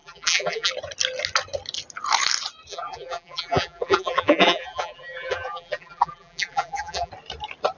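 Close-miked biting and chewing of dahi puri: the crisp fried puri shells crack and crunch between the teeth, with wet chewing from the yogurt filling. The loudest crunch comes about four and a half seconds in.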